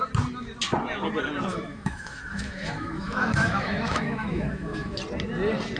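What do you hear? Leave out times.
Volleyball being struck during a rally: a series of sharp, irregular smacks.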